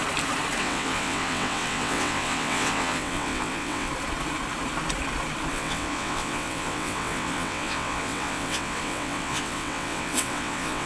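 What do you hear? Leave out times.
Shallow rocky stream trickling steadily, with scattered small sharp clicks over it.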